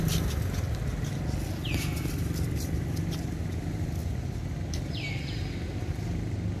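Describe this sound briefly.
Engine of a passing motor vehicle.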